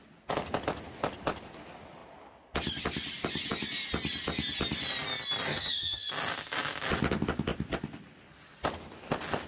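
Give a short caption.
Aerial fireworks firing in rapid volleys: dense pops and crackling mixed with falling whistles.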